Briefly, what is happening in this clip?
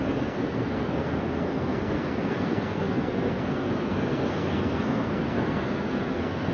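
Lake waves washing against the shore, with wind buffeting the microphone.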